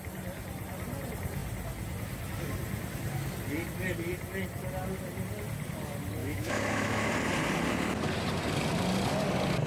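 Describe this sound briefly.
Street hubbub: a crowd of people talking among themselves amid traffic, with vehicle engines running and a brief horn toot.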